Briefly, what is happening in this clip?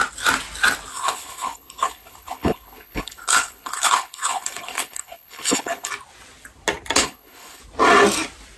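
Dalgona (honeycomb sugar candy) crunching and cracking close to the microphone as it is broken and chewed: dense runs of crisp crackles.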